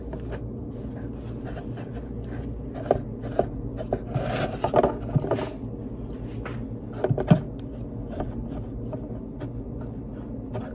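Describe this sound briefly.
A paintbrush and hands working a cut plastic-bottle planter: scattered light taps, clicks and scrapes of the brush and the plastic strips.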